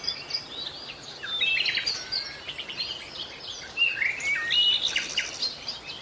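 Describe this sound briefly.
Songbirds singing.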